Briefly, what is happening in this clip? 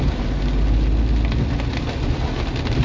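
Rain falling on the roof and windscreen of a moving car, heard from inside the cabin over a steady low rumble of the car and its tyres on the wet road.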